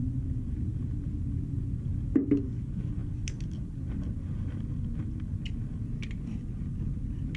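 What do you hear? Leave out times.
Steady low rumble with a few light clicks and knocks.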